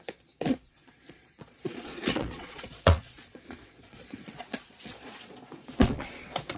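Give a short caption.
Cardboard box being opened and handled: flaps lifted and folded back, giving irregular taps, clicks and brief rustles.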